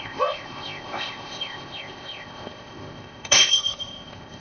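A half-inch-drive breaker bar, stood on to loosen a seized lug nut, gives way with one loud metallic crack and ring about three and a half seconds in as a piece of it breaks off. Before that, a bird calls a quick series of falling chirps.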